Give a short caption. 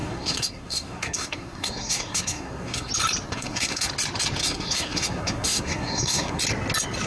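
Quick, irregular metal clicks and clinks of a hand tool and engine parts being handled while a blower engine's cylinder and block are put back together.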